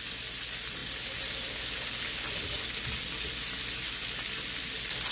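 Sliced chicken sausage frying in hot oil in a stainless steel pan: a steady sizzle with a few scattered pops, and a brief flurry of crackles near the end.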